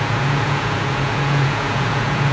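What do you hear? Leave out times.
Steady hiss with a low hum that wavers in strength and a faint steady high tone, the continuous drone of a fan or similar running machine.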